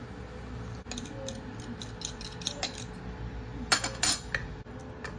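A metal fork clinking against a ceramic bowl: a run of light, irregular taps, with a couple of louder clinks about four seconds in.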